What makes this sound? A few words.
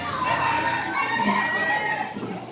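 rooster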